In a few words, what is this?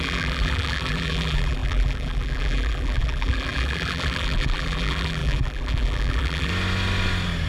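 quad engine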